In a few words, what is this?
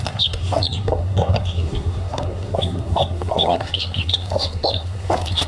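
chicken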